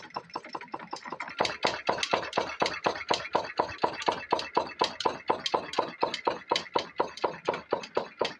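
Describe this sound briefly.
Home-built alpha-type hot air Stirling engine, its diaphragm pistons driven by a solid-fuel fire, running with a rapid, regular beat; the puffing of air at each stroke comes from internal leaks.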